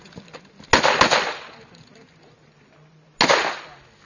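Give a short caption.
Pistol shots fired rapidly, mostly in quick pairs.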